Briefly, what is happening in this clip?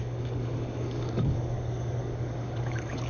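A steady low hum with a sharp click and two dull thumps from the canoe's hull and gunwale as the man shifts about in it.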